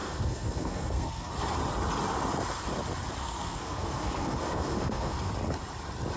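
Waves breaking and washing over the jetty's rocks, with wind buffeting the microphone into a steady low rumble. A brief knock about five seconds in.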